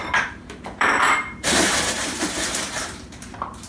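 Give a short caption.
Kitchen knife slicing banana and radish on a plastic cutting board.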